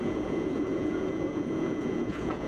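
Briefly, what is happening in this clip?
Tapovan Express passenger train running along the line, heard from an open coach doorway: a steady rumble and clatter of the coaches' wheels on the rails, with frequent clicks over rail joints.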